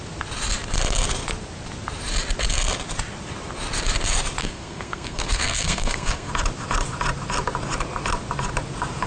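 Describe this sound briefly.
Steel scratch-stock blade rubbed back and forth on an abrasive block to take off the burr, a dry rasping sound.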